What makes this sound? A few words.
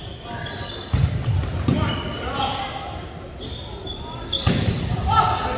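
volleyball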